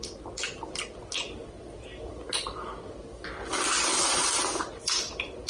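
Crawfish being peeled by hand and sucked at the mouth: small sharp cracks and wet clicks of the shell, with a slurp lasting about a second a little past the middle.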